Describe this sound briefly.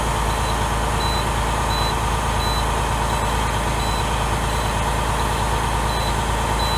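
Steady low hum of an idling engine, the vehicle charging the dead semi truck's batteries through jumper cables.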